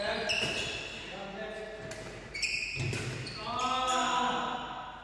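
Badminton rally in a reverberant sports hall: a sharp racket strike on the shuttlecock just after the start, then short squeaks of trainers on the wooden court floor. A player's voice calls out near the end.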